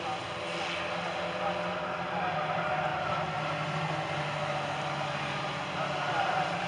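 Ministox stock cars, Mini-bodied racing cars, running together on the track at race speed. Their engine notes blend into one continuous sound.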